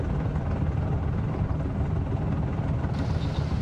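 Wind buffeting the microphone on the deck of a moving sailboat: a loud, steady low rumble. The sound changes about three seconds in, where the footage cuts.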